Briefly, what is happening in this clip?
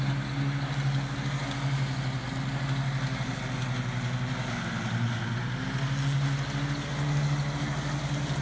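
Husqvarna ride-on lawn tractor's engine running steadily with its mower deck cutting through blackberry brambles.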